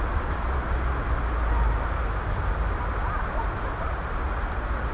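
Steady rush of river water running over a shallow, stony riffle, with a fluttering low wind rumble on the microphone.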